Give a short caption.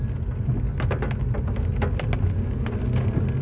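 Cabin noise of a car driving on a wet road in the rain: a steady low rumble of engine and tyres with the hiss of rain and spray.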